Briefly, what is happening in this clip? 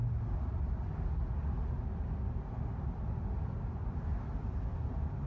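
Car driving at a steady low speed: a low, even rumble of engine and tyre noise.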